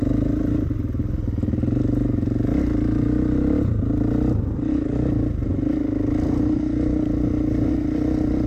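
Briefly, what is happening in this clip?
Dirt bike engine running at a steady, fairly even pitch while riding over rough grass.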